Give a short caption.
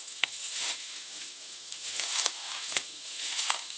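Rustling and crackling in grass and dry stalks.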